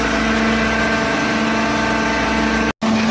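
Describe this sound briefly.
Horizontal cardboard baler running: its electric motor and hydraulic pump give a steady, loud hum with a clear pitched tone, under some light clicking.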